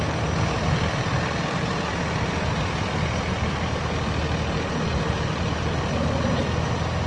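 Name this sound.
dump truck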